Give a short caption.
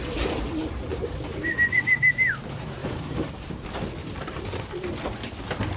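Racing pigeons cooing as they crowd a feeder, with scattered taps.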